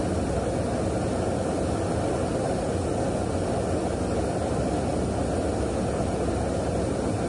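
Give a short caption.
Steady, unchanging noise of air and jet engines heard from inside a KC-135 tanker's boom station in flight, with most of the sound low in pitch.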